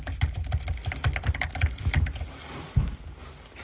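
Fast typing: a quick run of key clicks for about two and a half seconds, then a few scattered clicks and a single thump about three seconds in.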